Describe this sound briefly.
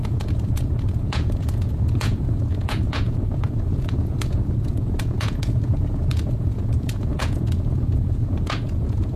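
Wood fire crackling in a fireplace: a steady low rumble with sharp pops at irregular intervals.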